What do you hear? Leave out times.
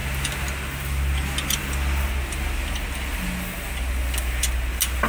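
A steady low engine-like hum, with a few sharp metallic clicks and clinks from a socket turning an old cylinder-head bolt that is used as a tap to chase damaged threads in an engine-block bolt hole.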